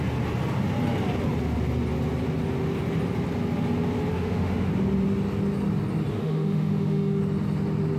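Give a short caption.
MAN Lion's Classic CNG city bus heard from inside the passenger cabin: its MAN E2876 gas engine and ZF Ecomat six-speed automatic gearbox running.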